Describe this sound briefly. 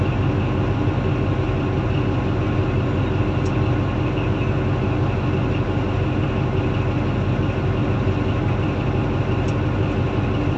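Diesel engines of a Komatsu D155A bulldozer and a large hydraulic mining excavator running steadily.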